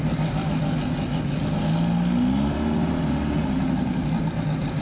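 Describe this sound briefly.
Turbocharged air-cooled Volkswagen Fusca (Beetle) engine running steadily at low revs as the car rolls forward.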